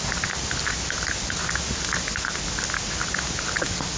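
A small dog licking and nibbling at a paw: a run of quick, irregular wet smacks and mouth clicks, several a second, with a few louder ones.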